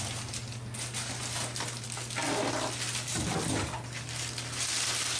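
Clear plastic bag crinkling and rustling as a wrapped statue is handled and lifted out of styrofoam packing, loudest from about five seconds in, over a steady low hum. A brief louder sound comes midway.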